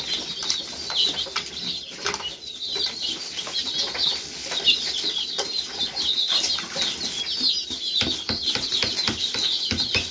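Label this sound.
chicks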